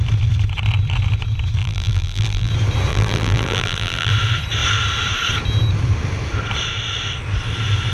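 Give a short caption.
Air rushing and buffeting over a head-mounted camera's microphone during wingsuit flight.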